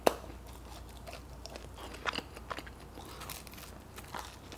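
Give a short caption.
Close-miked chewing and biting of pizza, with scattered sharp mouth clicks and short crackles.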